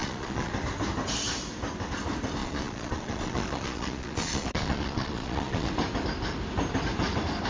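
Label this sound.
freight train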